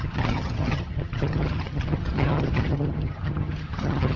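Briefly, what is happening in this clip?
Mountain bike riding fast down a dirt forest trail, heard from the rider's camera: heavy wind buffeting on the microphone over a deep rumble of tyres on the ground, with frequent knocks and rattles from the bumps.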